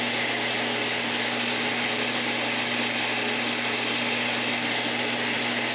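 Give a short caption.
Steady low electrical hum with a constant hiss over it, from the running pump equipment of a saltwater reef aquarium.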